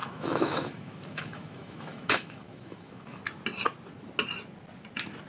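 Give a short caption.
Metal fork clicking and scraping against a plate while stirring and lifting saucy instant noodles: a scattering of short clicks and soft wet swishes.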